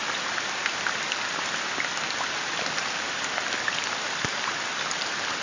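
Rain falling steadily on open water, a dense even hiss of many small drops striking the surface.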